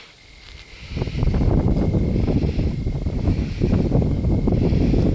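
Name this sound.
microphone noise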